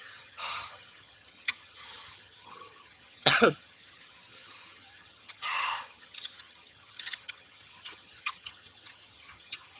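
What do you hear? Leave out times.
A person eating sour catmon fruit: scattered wet mouth clicks and chewing.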